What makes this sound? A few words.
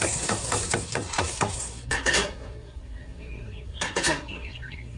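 hammer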